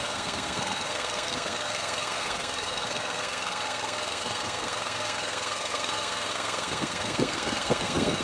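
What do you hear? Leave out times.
Motor Sich walk-behind tractor's engine running steadily under load as it pulls a PN-1 single-furrow plough through the soil.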